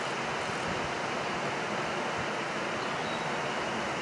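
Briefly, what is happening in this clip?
Steady rushing noise of running water, with no clear bird call.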